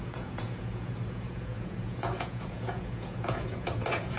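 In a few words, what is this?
plastic toy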